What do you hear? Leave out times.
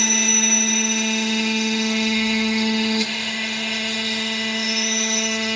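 Makera Carvera Air desktop CNC spindle at 12,000 rpm driving a single-flute carbide end mill through aluminium plate in a slotting cut: a steady high-pitched whine with cutting noise.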